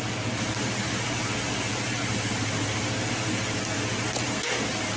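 A steady low machine hum fills the room. Over it come a few faint clicks and one sharper crack about four and a half seconds in, as fingers pry apart the shell of a cooked oyster.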